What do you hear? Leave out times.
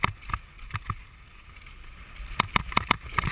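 Mountain bike riding down a rough, rocky dirt trail: a steady low rumble of tyres on the ground.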